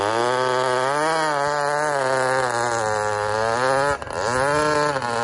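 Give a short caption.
Small chainsaw-type two-stroke engine of an RC pulling truck running at a steady high speed.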